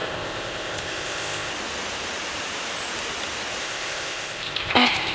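Waterfalls on a mountain stream, a steady rush of falling water. About four and a half seconds in there is a brief bump, after which closer splashing and trickling comes through.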